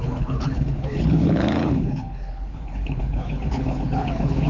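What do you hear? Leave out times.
Chevrolet Monte Carlo's big-block V8 engine being revved repeatedly as the car pulls away.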